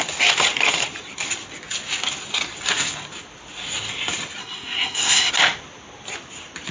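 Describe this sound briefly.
Paper card stock being handled: soft scattered rustles and scrapes as card pieces are slid and pressed down on a cloth-covered table.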